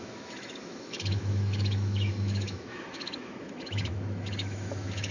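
Budgerigars chirping in short, buzzy bursts, about every half second, over a low steady hum that starts and stops in stretches of a second or two.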